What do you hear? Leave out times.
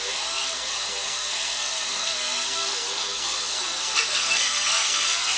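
Mini air grinder with a 24-grit Roloc disc grinding welds flush on car-body sheet steel, its pitch wavering up and down as it is pressed against the metal and eased off.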